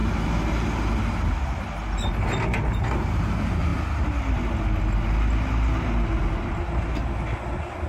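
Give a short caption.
Heavy diesel engines of a stuck dump truck and a working excavator running under load, the engine note rising and falling as they strain.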